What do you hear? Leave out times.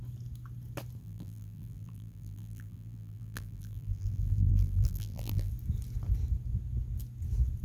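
American Akita puppy gnawing on a dry tree branch: scattered sharp cracks and crunches of teeth on wood over a steady low hum.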